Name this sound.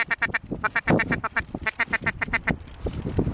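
duck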